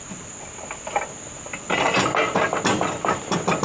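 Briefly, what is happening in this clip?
Manual tire changer worked by hand on a stubborn tire and steel wheel: scattered metal clanks and knocks of the steel bar, spindle and wheel.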